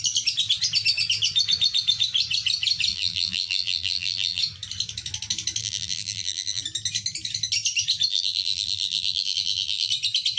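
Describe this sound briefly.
Male lovebird singing 'ngekek': a long, unbroken, rapid chattering trill whose pitch wavers up and down.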